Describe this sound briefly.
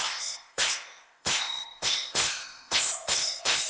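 A Foxtrot Mike 9mm rifle firing a long string of rapid shots at steel plate targets.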